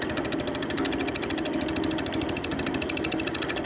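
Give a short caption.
Wood lathe spinning a walnut plate blank while a hand-held turning tool cuts its face.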